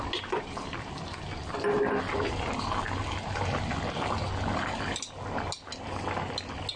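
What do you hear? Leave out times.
Tom yam broth with a fish head bubbling at a simmer in a metal wok.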